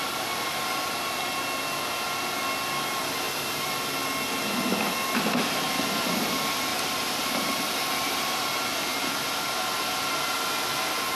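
Steady whirring noise of running industrial machinery, with several faint steady whining tones. A single knock about five and a half seconds in.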